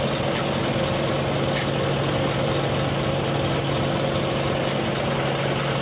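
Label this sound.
truck engine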